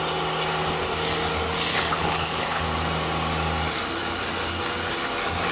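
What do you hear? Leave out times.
Pressure washer running with a steady motor hum while its jet sprays water over a dirt bike's frame and wheels, broken by a few brief cuts.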